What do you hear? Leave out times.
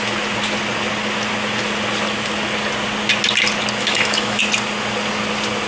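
Liquid sounds of broth in a stainless steel pot as saluyot leaves are stirred with a wooden spatula, over a steady low hum. A quick cluster of sharp clicks.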